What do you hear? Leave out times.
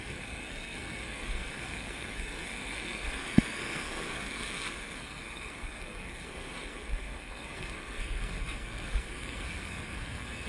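Breaking surf and foaming wash around a wader in the shallows, with wind rumbling on the microphone.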